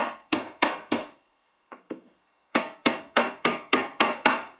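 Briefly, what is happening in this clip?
Claw hammer tapping domed plugs into holes in a plywood shelf: a couple of light taps.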